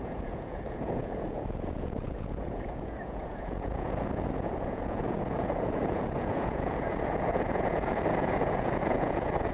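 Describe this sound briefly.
Wind rushing over a body-worn camera's microphone and the scrape of sliding down a groomed ski slope over packed snow, growing louder as speed builds.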